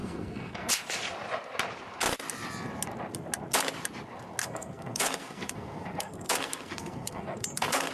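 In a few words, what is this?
rifle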